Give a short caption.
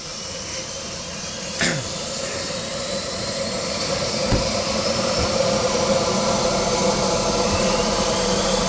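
Agusta-Bell 412 helicopter's turboshaft engines spooling up on the pad as the main rotor runs up, a whine slowly rising in pitch and the whole sound growing steadily louder.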